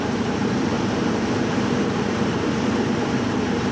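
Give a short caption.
Engine of a miniature zoo train running steadily, a constant mechanical hum with a low drone, heard from the engineer's seat.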